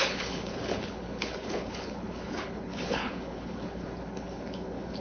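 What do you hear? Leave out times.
Fillet knife cutting along a white bass's backbone and over its rib bones: a few faint scrapes and ticks.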